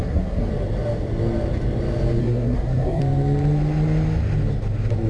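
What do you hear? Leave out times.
Mazda RX-8's twin-rotor rotary engine pulling at low to moderate revs, its pitch rising and falling again and again with throttle and gear changes as the car drives slowly off the track and into the paddock.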